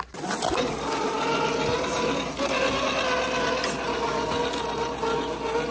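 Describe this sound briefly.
RC scale crawler's electric motor and gears whining as it crawls over rock, the pitch wavering with throttle and load, with small clicks and knocks from the tyres and chassis on stone.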